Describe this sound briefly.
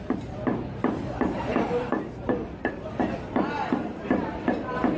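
Butcher's cleaver chopping beef on a round wooden chopping block.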